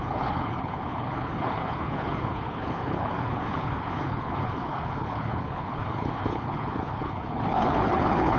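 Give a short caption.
Yamaha Sniper 150's single-cylinder four-stroke engine running under way, with road and wind noise.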